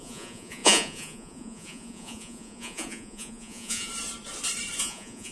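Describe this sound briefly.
Metal plates and bowls clinking and knocking as two people eat rice by hand, with scattered light clicks. Two sharper knocks stand out.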